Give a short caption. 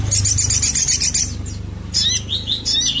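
Sogon (sogok ontong) sunbird singing.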